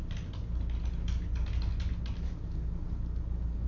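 Typing on a computer keyboard: irregular key clicks, thickest in the first couple of seconds and sparser after, over a steady low hum.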